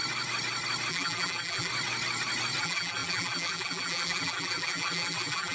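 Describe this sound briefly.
Lathe cutting tool squealing against a large spinning steel clutch part: a steady, high-pitched ringing chatter made of several fixed tones.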